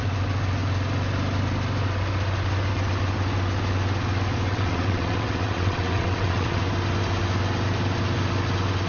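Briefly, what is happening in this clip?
Farm tractor engine running steadily at a constant speed, with a strong low hum and no change in pitch.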